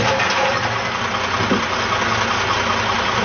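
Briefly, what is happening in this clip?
Dempster Recycle One recycling truck on a WhiteGMC Xpeditor chassis, its diesel engine idling steadily.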